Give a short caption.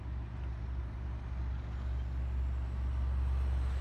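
Union Pacific diesel locomotives running under power as they lead a freight train closer.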